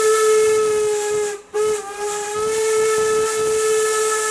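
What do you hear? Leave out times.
Steam whistle of Norfolk & Western 4-8-0 #475, close by, blown in long steady blasts.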